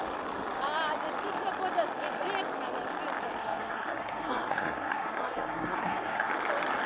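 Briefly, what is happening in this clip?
Steady rushing noise of a bicycle ride, wind on the microphone and rolling tyres.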